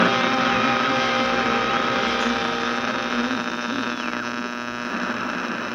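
A faint, steady buzzing hum, a stack of tones that slowly fades away.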